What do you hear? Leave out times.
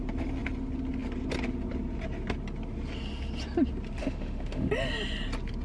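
Small rustles and clicks of things being handled in a car cabin, over a steady low hum.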